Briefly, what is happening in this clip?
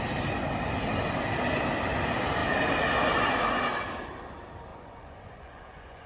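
Freight train wagons rolling past on the rails. The wheel noise builds to a loud, steady rumble and clatter.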